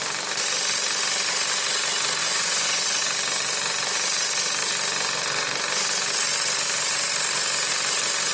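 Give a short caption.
Hegner scroll saw running steadily at low speed with a strip of 120-grit sandpaper clamped in place of the blade, its rapid up-and-down stroke rubbing the paper against the edge of a wooden workpiece. The sanding is removing burn marks left by a worn saw blade.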